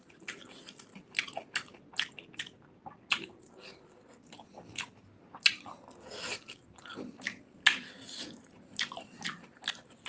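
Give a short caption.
A person eating rice and mutton curry by hand, close to the microphone: chewing, with many short, sharp mouth clicks and smacks.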